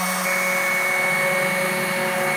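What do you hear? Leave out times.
AEG random orbital sander running steadily with a constant hum as its pad sands the edge of a plywood panel.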